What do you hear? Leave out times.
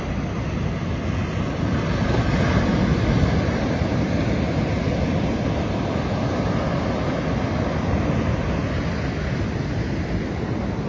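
Ocean waves breaking and washing up a sandy beach, the surf noise swelling and easing in long surges.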